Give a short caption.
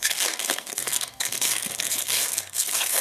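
Foil wrapper of a 2009-10 Fleer Ultra hockey card pack being torn open and crumpled by hand.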